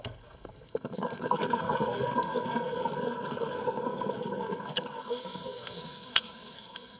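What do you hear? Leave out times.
Scuba diver breathing through a regulator underwater.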